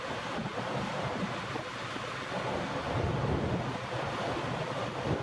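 Steady rushing noise of wind buffeting the microphone and water, with no clear engine tone standing out.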